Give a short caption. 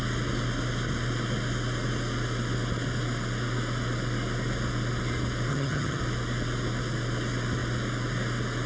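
Steady low hum with a faint hiss underneath: the background noise of the room and the recording, with no distinct event.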